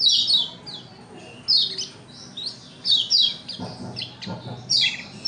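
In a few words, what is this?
white-eye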